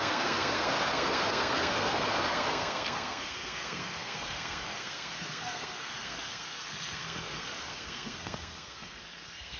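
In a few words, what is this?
stream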